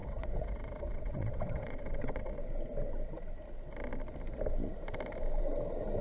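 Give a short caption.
Underwater sound picked up by a submerged camera.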